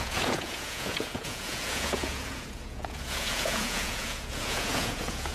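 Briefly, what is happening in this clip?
Rummaging through a dumpster: plastic trash bags rustling and being dragged, with many short knocks and clatters from items being handled. Wind buffets the microphone with a low rumble.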